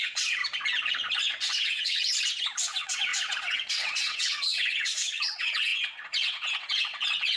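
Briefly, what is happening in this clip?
A flock of pet budgerigars chirping and chattering, a dense stream of chirps and sharp clicks from several birds at once.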